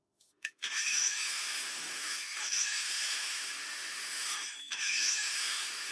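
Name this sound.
chop saw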